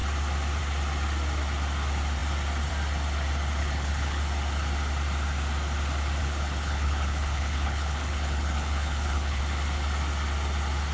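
New Holland 8070 combine harvester's diesel engine running steadily with a strong low hum, its unloading auger engaged and wheat pouring from the spout in a constant hiss over the engine.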